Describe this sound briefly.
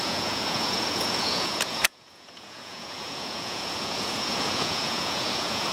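Braided fishing line hissing steadily as it runs through the guides of an ultralight spinning rod.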